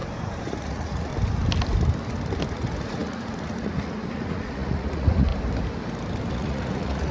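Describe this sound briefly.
City street traffic: a steady wash of passing cars, with a few brief knocks.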